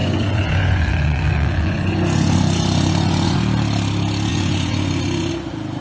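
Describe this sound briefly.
ATV engines running on the move: a steady low engine drone with rough noise from the ride.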